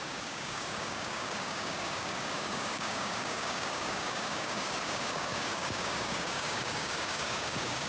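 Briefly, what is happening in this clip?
Steady rush of water from a rocky mountain stream and a small man-made waterfall spilling down a concrete wall.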